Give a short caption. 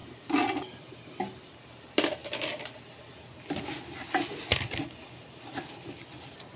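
Irregular metallic clanks, clicks and knocks from a stainless steel electric cooker body and its aluminium heating plate being handled and fitted back together.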